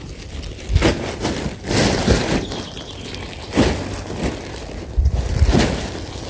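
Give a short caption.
Thin plastic rubbish bag rustling and crinkling as clothes and a black bin bag are pushed and shaken into it, with a few sharper crackles.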